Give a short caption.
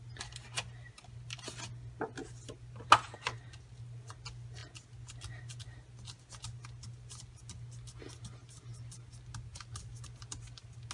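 Hands handling paper card stock and pressing it onto shaving cream on a craft mat: scattered light taps, clicks and rustles.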